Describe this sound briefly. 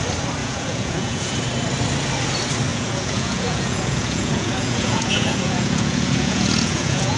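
Steady street traffic noise with indistinct voices in the background.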